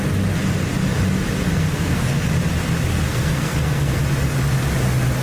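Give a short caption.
Twin piston engines of a Cessna 320 Skyknight heard from inside the cabin, a steady drone.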